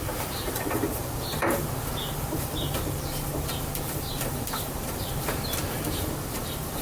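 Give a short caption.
Hand tools working fasteners on a Briggs & Stratton lawn mower engine.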